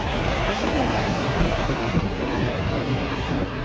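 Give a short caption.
Steady rushing noise of wind buffeting the microphone and the narrow-gauge train rolling along the track, heard from an open car of the moving train.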